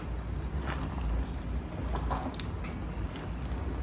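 Spoon stirring thick, creamy rice in a pan: short, soft squelches and scrapes every second or so over a steady low hum.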